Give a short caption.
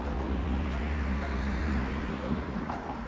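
A steady low rumble.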